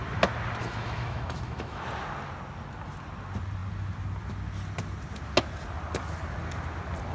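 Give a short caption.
Road traffic: car engines running and passing.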